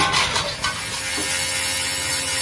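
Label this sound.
grinding wheel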